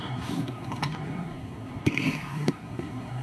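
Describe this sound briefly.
A utility knife working on a used motorcycle tire: scattered sharp clicks and taps as the blade is set against the rubber and handled.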